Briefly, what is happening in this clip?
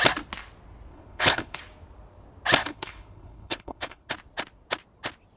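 KWA ERG electric recoil airsoft rifle firing BBs on semi-auto with sharp cracking shots.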